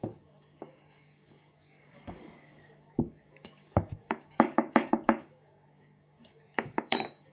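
A metal spoon stirring coffee in a ceramic mug, knocking against its sides: a few separate knocks, then a quick run of strikes about halfway through, and a couple of short ringing clinks near the end.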